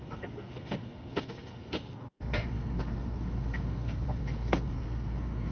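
Scattered sharp clicks and taps of a knife and hands working a large fish on a cutting board, with one louder click about four and a half seconds in. After a brief dropout about two and a half seconds in, a steady low hum sits under the taps.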